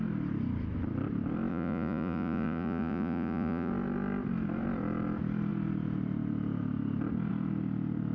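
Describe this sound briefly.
CFMoto 400NK's parallel-twin engine running through a new aftermarket exhaust pipe fitted without a resonator, very loud while riding.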